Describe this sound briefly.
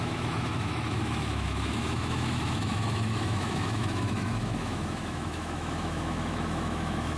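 Farm tractor's diesel engine running steadily under load as it pulls a rotavator through a flooded paddy field.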